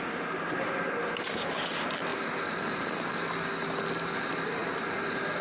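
Steady indoor room tone, a low hum and hiss with a faint high whine, broken by a few short sharp clicks and knocks about one to two seconds in.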